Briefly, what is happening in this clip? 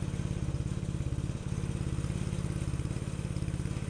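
Freshly rebuilt 8 hp Briggs & Stratton single-cylinder engine running steadily.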